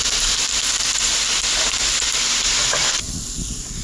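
Crab cakes frying in olive oil in a stainless steel skillet: a steady sizzle with scattered sharp pops, which cuts off suddenly about three seconds in.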